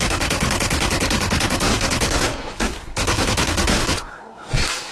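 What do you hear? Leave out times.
Rapid automatic gunfire.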